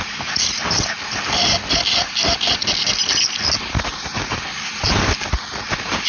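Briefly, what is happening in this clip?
Ultrasonic dental scaler cleaning tartar off a dog's teeth: the hiss of its water spray and a high whine that comes and goes in short spells, with scraping clicks as the tip works against the teeth.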